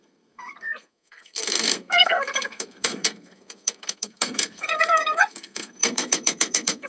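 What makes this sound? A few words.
hammer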